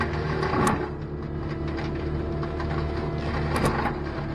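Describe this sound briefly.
CAT 289D3 compact track loader's diesel engine running under load while its Gyrotrac 500HF forestry mulcher head shreds thick brush, with wood cracking and splintering.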